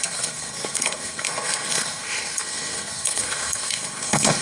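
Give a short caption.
Scattered light metallic clicks and ticks of tools working the master link off a minibike's roller drive chain, with a louder double clank of metal late on.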